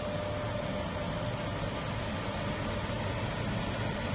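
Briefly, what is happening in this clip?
WAG5 HA electric locomotive running with its blowers and machinery going: a steady rush and hum with a faint whining tone, growing a little louder.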